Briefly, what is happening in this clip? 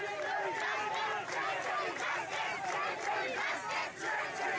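A crowd of protesters shouting together, many loud voices overlapping with no pause.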